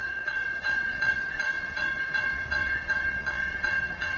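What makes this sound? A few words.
train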